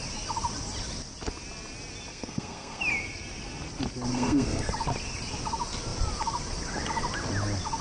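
Forest ambience: a steady, high insect drone, with short chirping bird calls repeating through it and a descending whistle about two and a half seconds in.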